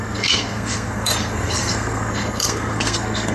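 Whole spices dropped by hand into a small stainless-steel cup, giving a few faint, light clicks against the metal, the clearest about half a second in.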